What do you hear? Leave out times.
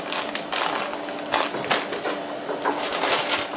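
Spice containers being handled and shaken while seasoning is added: an irregular string of quick clicks, taps and rattles.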